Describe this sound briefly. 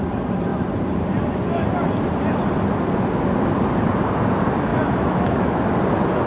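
Outdoor five-a-side football match ambience.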